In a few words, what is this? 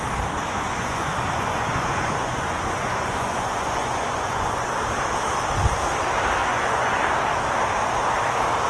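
wind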